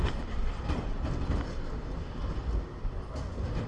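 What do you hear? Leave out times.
Spinning roller coaster car running along its steel track: a continuous loud rumble of the wheels with rattling clacks through the turns.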